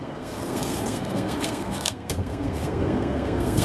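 3M blue painter's masking tape being pressed and rubbed down onto a car's painted panel by hand, with a rasp of tape pulling off the roll near the end.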